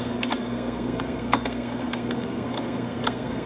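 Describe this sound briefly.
Scattered light clicks and taps of hands working the plastic headlight housing and threading its mounting bolts in finger tight, over a steady low hum.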